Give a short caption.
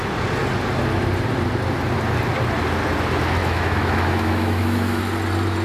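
Ferrari 488 Pista's twin-turbo V8 running steadily at low revs as the car moves slowly.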